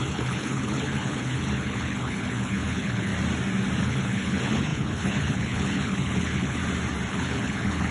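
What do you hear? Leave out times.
Monster truck engines revving and running.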